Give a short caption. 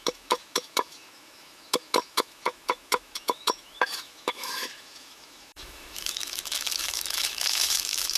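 Raw larvae, leaves and chillies being handled in a bamboo basket.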